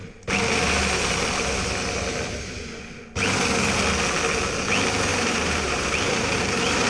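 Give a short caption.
Electric hand drill with a step drill bit cutting into stainless steel sheet. It runs in spells.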